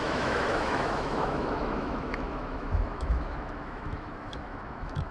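A car passing on the road, its noise swelling and then fading away over the first two seconds, followed by a few low thumps on the microphone.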